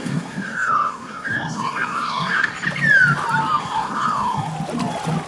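Several birds calling at once in a dawn chorus: overlapping, downward-sliding whistled calls and chatter, starting about half a second in and fading just before the end.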